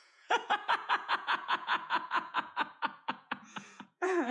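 Women laughing hard: a fast, even run of short breathy "ha-ha" pulses for about three seconds, then a breath and more laughter near the end.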